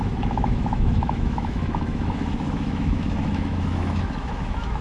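A boat's engine running steadily at low revs as the yacht motors slowly out of its berth. It is a low, even hum that eases off slightly about four seconds in.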